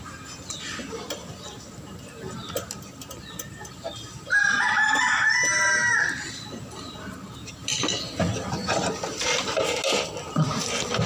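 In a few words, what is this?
rooster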